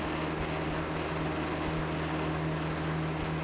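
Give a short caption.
An old outboard motor running at a steady speed: a constant hum with one strong low tone that does not change.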